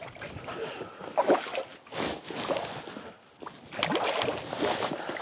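River water splashing and sloshing in irregular bursts as a hooked brook trout thrashes at the surface beside a wading guide's landing net.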